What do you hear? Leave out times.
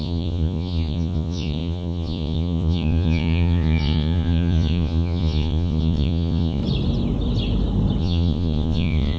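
Many small birds chirping and calling over a steady low background noise.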